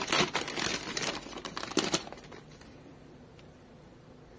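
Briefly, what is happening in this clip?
Thin plastic packaging sleeves crinkling and rustling as watch straps are pulled out of them, in two spells with a quiet lull between.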